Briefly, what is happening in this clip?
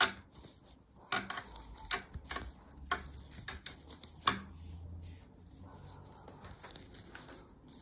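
Metal knitting needles clicking and tapping faintly and irregularly as stitches are knitted.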